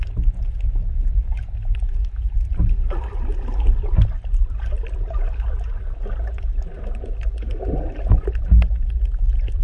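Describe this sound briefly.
Muffled underwater sound from a GoPro sealed in a waterproof case: a steady low rumble of water moving past the housing, with a faint crackle and dull knocks now and then.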